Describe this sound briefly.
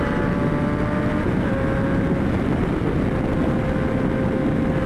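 Kawasaki ZX-10R's inline-four engine under acceleration, its pitch climbing in long steady rises and dropping back at each of several upshifts. Wind rushes over the microphone.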